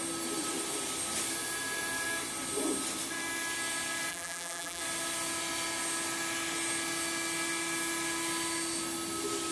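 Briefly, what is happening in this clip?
Five-axis CNC wood router at work: the spindle and axis drives run with a steady whine of several high tones over a hiss.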